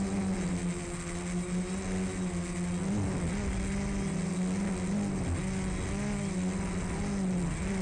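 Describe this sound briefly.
Quadcopter's electric motors and propellers droning, heard from the aircraft's own onboard camera.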